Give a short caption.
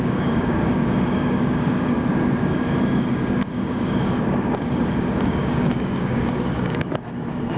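Interior sound of an Alexander ALX300 single-deck bus under way: the diesel engine runs steadily under the high 'Hoover' whine of its Voith automatic gearbox.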